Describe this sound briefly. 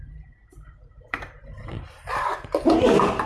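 Steel spoon clinking and scraping against metal cooking vessels as ground coconut paste is scooped into a pan of curry.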